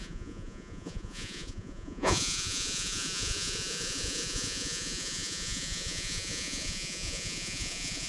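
A tap is turned on with a sharp clunk about one and a half seconds in, then water runs steadily from it into a glass jar, with a faint tone slowly rising as the jar fills.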